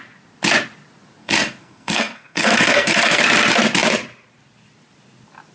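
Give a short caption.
Bob Long Victory V1 poppet-valve paintball marker firing on semi-auto: four single shots.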